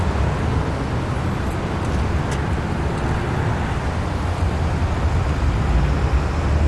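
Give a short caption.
Car engine and street traffic noise.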